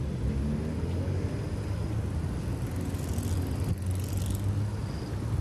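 Wind buffeting the handheld phone's microphone: a steady low rumble.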